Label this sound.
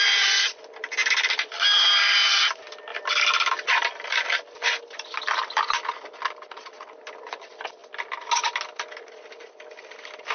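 cordless drill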